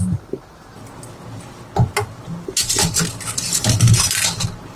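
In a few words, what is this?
metal utensils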